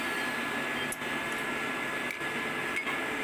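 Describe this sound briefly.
Milling machine running steadily with a hum and whine while its cutter machines the flats of a metal hexagon nut, with metallic cutting noise.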